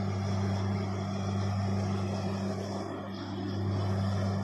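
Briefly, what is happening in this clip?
Truck-mounted borewell drilling rig running steadily: a constant engine and compressor drone over the rush of compressed air driving water and slurry up out of the bore. The bore has struck water and it is being blown out.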